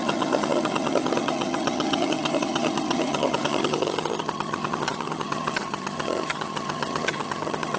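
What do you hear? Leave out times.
Ported Stihl 031 AV two-stroke chainsaw cutting into a standing tree trunk.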